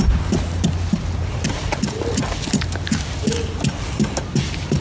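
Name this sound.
knife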